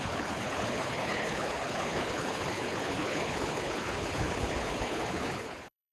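Steady rushing of a fast-flowing, turbulent mountain river. It cuts off abruptly near the end.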